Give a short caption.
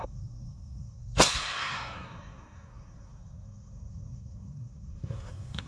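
Two suppressed rifle shots from a Tikka T3x bolt-action rifle chambered in 7 PRC-W and fitted with a Dead Air Nomad LTi suppressor.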